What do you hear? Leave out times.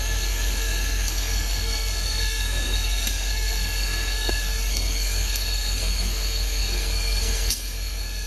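Big Boy 4014 steam locomotive standing at work, with a steady mechanical hum and whine from its auxiliary machinery.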